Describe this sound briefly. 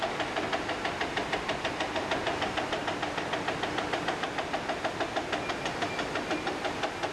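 Water rushing over a dam spillway, with a rapid rhythmic mechanical knocking from an excavator working at the foot of the dam.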